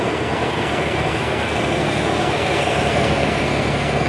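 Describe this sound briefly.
Vintage Farmall and John Deere farm tractors driving past one after another, their engines running steadily at road speed, with engine tones shifting as each tractor passes.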